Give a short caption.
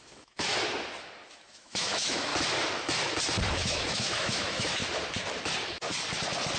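Heavy small-arms fire in a firefight.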